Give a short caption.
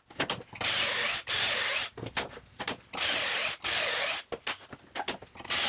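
Cordless drill with a stepped pocket-hole bit boring into a pine board through the jig's drill guide.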